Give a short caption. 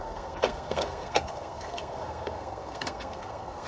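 Pocket knife blade paring small shavings off an Osage orange bow stave around a knot.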